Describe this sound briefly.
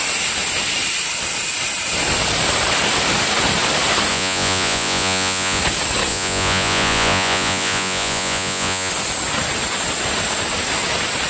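CNC plasma cutting torch cutting carbon steel plate.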